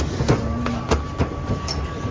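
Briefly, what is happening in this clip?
Hands patting and pressing naan dough flat on a board: irregular soft taps and knocks over a steady low rumble.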